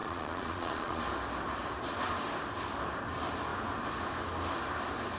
San Jacinto de Buena Fe, Ecuador - Buena Fe and the rain.
It rained all night, by dawn it went calm but not as much as I wanted to. Still I recorded the rain hitting the metalic roof.